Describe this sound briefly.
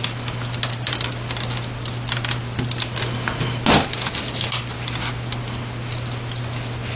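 Scattered small clicks and rustles of fingers seating twisted-pair copper wires into the plastic slots of a Leviton Cat 6 patch panel's 110 punch-down block, over a steady low hum.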